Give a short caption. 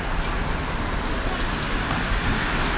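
A minivan driving past close by on the road.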